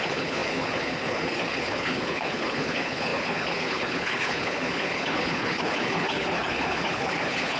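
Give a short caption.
Dishwasher tablet packing machine running: a steady mechanical clatter and hiss from its conveyors and wrapping section, with a few sharper clicks here and there.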